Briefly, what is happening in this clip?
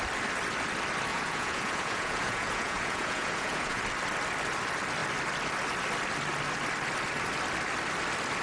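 A large audience applauding steadily and without a break.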